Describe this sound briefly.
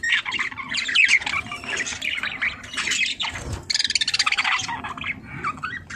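Several budgerigars chirping, warbling and squawking at once in a busy, overlapping chatter.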